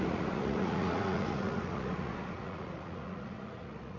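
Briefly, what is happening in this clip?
Street traffic: a motor vehicle passes.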